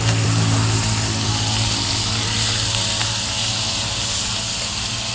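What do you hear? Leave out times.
Mackerel pieces frying in oil in a ceramic pan on a portable gas stove, with an even sizzling hiss.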